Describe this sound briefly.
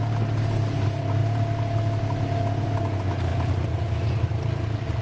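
Side-by-side UTV engine running steadily while driving a rough dirt trail, heard from inside the vehicle.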